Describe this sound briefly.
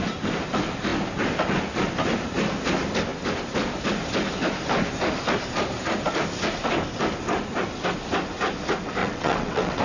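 Passenger coaches of a departing steam train rolling past close by, their steel wheels clattering rhythmically over the rail joints with a continuous rumble.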